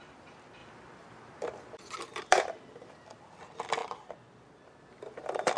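Clicks, knocks and light clattering as a wire-mesh basket, a funnel and a plate are handled and set together on a wooden table, in three short bursts with the sharpest click about two and a half seconds in.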